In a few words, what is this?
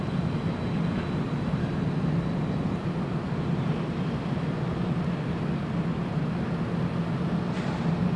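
diesel locomotive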